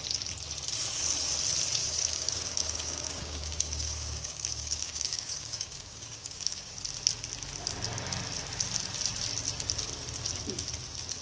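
Bread balls shallow-frying in ghee: a steady, high sizzle with many fine crackles.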